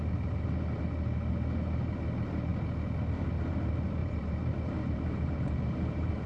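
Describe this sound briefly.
Cummins ISC diesel engine of a 1999 Nova Bus RTS transit bus, heard from on board, running steadily under way.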